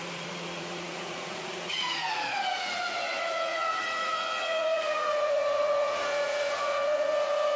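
Craftex CX125HC benchtop thickness planer running with a shop vac, then taking a board at a 3/4-turn depth of cut about one and a half seconds in. The motor's whine turns suddenly louder and slides steadily down in pitch over a few seconds as it bogs under the load, then holds at the lower pitch. This is the planer choking out at a depth the owner says is well under its rated cut.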